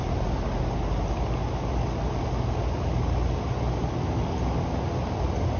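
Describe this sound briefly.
Steady low mechanical hum with a constant rushing background noise, and a few faint, short high chirps.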